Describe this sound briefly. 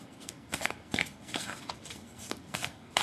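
A deck of Black Grimoire tarot cards being shuffled by hand: a long run of short, sharp card snaps and rustles at an irregular pace.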